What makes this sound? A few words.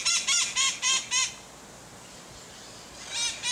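bird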